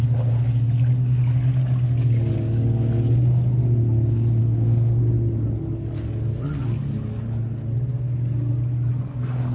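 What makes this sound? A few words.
motor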